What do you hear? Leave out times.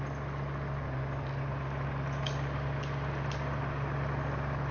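Steady low drone of a motorboat engine out on the lake, slowly growing louder.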